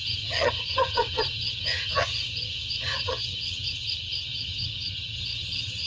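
Insects chirping in the surrounding bush: a steady high trill with a regular pulse about four or five times a second. A few short voice sounds from a person come through between about a half and three and a half seconds in.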